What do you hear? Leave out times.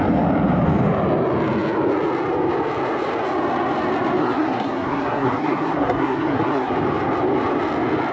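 Loud, continuous jet noise from a Lockheed Martin F-35A's single Pratt & Whitney F135 afterburning turbofan as the fighter maneuvers overhead.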